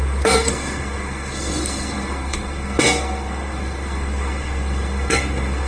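Stainless steel gooseneck drip kettle clinking as it is handled and set on a wooden table: three sharp metallic knocks a couple of seconds apart, the middle one loudest with a short ring, over a steady low hum.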